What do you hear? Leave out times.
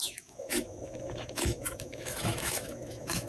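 Glossy slime being mixed and squished by hand, giving irregular sticky pops, clicks and crackles.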